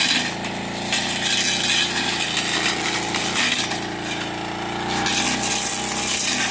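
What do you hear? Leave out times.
A 30cc backpack brush cutter runs at high speed while cutting dense weeds, its engine note wavering as the cutting head loads up in the growth. Many sharp clicks and ticks come from the cutting head striking woody stems and flinging debris.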